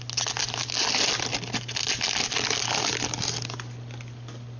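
Trading card pack's foil wrapper being torn open and crinkled by gloved hands, a dense crackle that stops a little under four seconds in.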